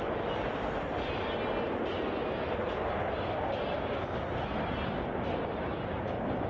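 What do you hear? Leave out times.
Twin-engine jet noise from four F/A-18F Super Hornets flying overhead in formation: a loud, steady rush of turbofan sound.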